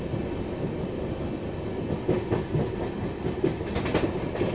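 Gatimaan Express coach wheels rumbling and clattering over rail joints and points, heard through an open coach door as the train rolls slowly through a station. Irregular sharp clacks stand out over the steady rumble.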